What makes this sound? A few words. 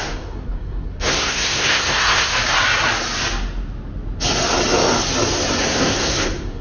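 spray can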